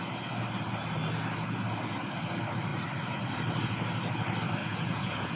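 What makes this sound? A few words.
vehicle engine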